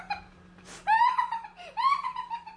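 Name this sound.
laughter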